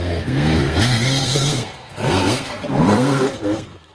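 Enduro dirt bike engine revving in bursts, its pitch climbing and dropping: one long rev over the first two seconds, then two shorter ones.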